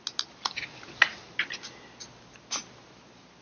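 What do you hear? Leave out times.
Screwdriver turning and seating small steel cover screws in an S&S carburetor body: a string of irregular light metal clicks and scrapes, with a couple of short pauses between screws.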